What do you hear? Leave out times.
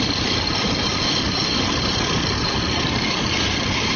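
A hand-held turning tool scraping and cutting a log spinning on a homemade belt-driven wood lathe, with a steady rasping hiss as shavings fly.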